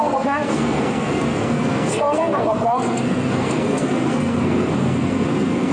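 Restaurant din: many voices talking at once in a steady, loud babble, with one nearer voice standing out briefly at the start and again about two seconds in.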